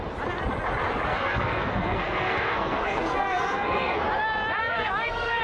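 A steady, loud rushing noise of the tsunami flood surging inland. From about halfway through, people's voices call out over it.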